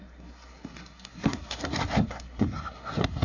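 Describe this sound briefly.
Skoda Octavia III's plastic fog light trim panel being pulled off the front bumper by hand.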